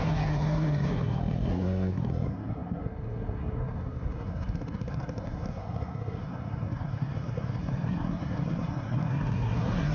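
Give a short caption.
Beta Rev3 two-stroke trials motorcycle engine, revving up and down in repeated throttle blips as the bike climbs over logs and rocks.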